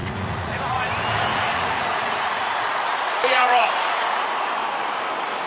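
Stadium crowd at a rugby league match: a steady din of many voices. It opens with a short, high whistle that falls in pitch, and a voice is faintly heard about three seconds in.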